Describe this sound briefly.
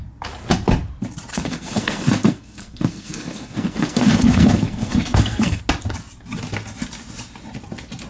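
Shrink-wrapped cardboard hobby boxes of trading cards being worked out of a tight cardboard shipping case and set down, with cardboard scraping and rubbing and scattered knocks as the boxes bump together.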